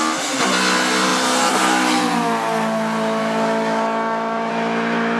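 Race car engine running hard under load as the car climbs through a bend. Its pitch steps down about half a second in and again around two and a half seconds, then holds steady.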